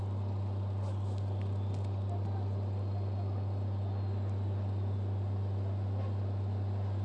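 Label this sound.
excavator engine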